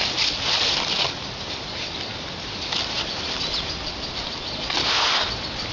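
Dry leaf and grass rustling and crackling under fingers. There is a quick run of crackles at the start, a single click about two and a half seconds in, and a longer, louder rustle near the end.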